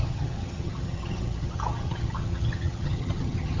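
Broth poured from a silicone measuring cup through a canning funnel into a glass quart jar, heard faintly with a few soft, brief sounds over a low steady hum.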